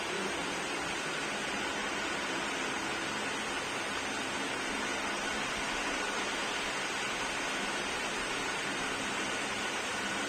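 Steady rushing noise of fans and air conditioners running in a large hall, with a faint steady high tone over it.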